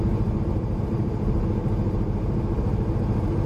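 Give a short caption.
Heavy diesel truck engine running at highway speed, heard from inside the cab.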